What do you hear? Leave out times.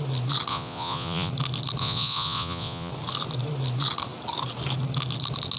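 Someone biting and chewing krupuk, crisp Indonesian crackers, with a dry crunch on each bite. The crunching starts sparse.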